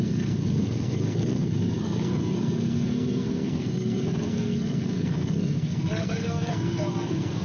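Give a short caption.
A steady low mechanical rumble, like a running engine, under people talking in the background.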